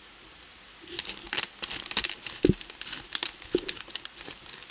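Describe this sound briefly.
Scissors cutting open a Teeccino bag, with crinkling and rustling of the bag as it is handled and a few sharp knocks.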